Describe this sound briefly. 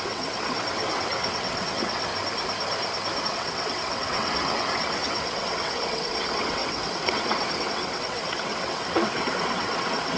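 Evening riverside ambience: insects trill steadily on one high note over a faint background hiss.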